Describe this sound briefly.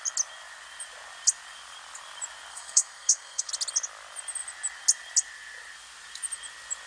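Wetland wildlife chorus: a steady hazy background chorus with many short, sharp, very high-pitched chirps scattered irregularly throughout, some coming in quick clusters.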